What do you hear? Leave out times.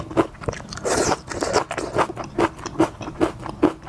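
A person eating wide belt noodles and braised chicken.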